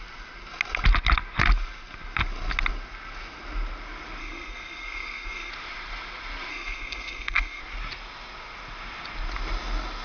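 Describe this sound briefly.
Snowboard sliding and scraping over groomed corduroy snow, heard through a helmet-mounted GoPro, with a steady low rumble and irregular sharp knocks and clicks as the board chatters over the snow.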